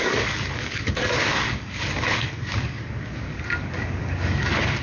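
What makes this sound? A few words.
raking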